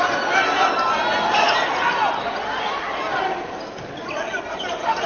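Indoor volleyball rally: the ball struck with sharp smacks a few times, with sneakers squeaking on the court and players' and spectators' shouts echoing in the arena.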